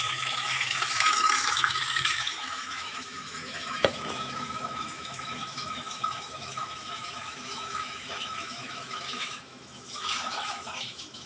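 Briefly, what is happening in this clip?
Kitchen tap running into a sink.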